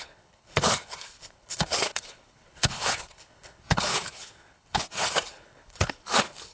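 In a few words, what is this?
spade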